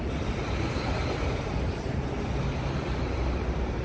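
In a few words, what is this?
subway train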